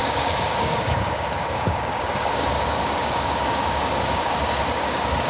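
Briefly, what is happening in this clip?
Fire engine idling in the firehouse bay: a steady rumble with a constant high tone over it, and a few short clicks and knocks.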